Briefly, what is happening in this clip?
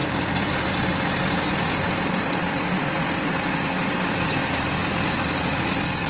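Milling machine running, its spindle turning an end mill that cuts along the bottom side of a metal wheel-carrier bracket clamped in a vise. The sound is a steady machine hum with a few sustained high tones over it.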